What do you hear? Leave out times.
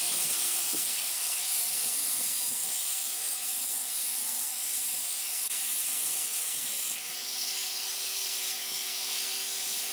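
Wood lathe running with a wooden vase spinning while it is sanded: a power rotary sanding pad pressed against the turning wood, and later sandpaper held by hand, giving a steady rubbing hiss over the lathe motor's hum.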